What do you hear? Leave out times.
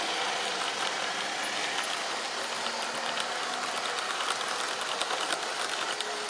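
Model railway trains running on the layout: a steady whirr of small electric locomotive motors with wheels clicking over the rail joints.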